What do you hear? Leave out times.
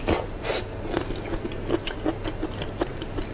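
Close-miked biting and chewing of soy-marinated whole shrimp, with irregular wet clicks and crunches as the shells are bitten and pulled apart by hand.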